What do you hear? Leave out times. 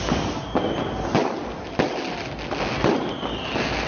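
Street fireworks and firecrackers going off all around: irregular sharp bangs and crackles.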